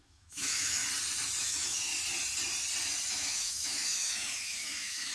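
Aerosol spray-paint can held down and spraying: one long, steady hiss that starts just under half a second in and runs on without a break.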